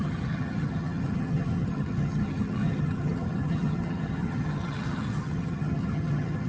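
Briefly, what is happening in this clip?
Steady low rumble of road and engine noise inside a vehicle driving along a highway.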